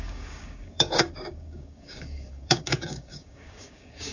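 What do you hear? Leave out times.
A metal bolster plate being set onto the metal frames of a model steam locomotive and shifted into place by hand: a few light metallic clicks and knocks.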